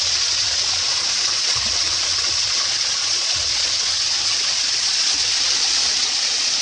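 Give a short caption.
Steady rushing of water in a shallow stream, an even hiss with no break, with occasional low bumps underneath.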